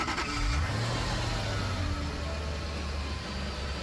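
2003 Ford Thunderbird's 3.9-litre V8 cranking briefly on the starter, catching about half a second in with a short flare of revs, then settling into a steady idle.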